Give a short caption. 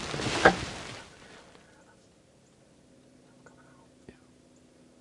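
A man whispering a few words.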